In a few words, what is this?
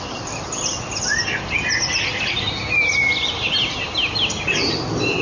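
birds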